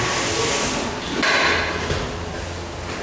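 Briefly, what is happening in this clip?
A bicycle clattering on a tiled floor.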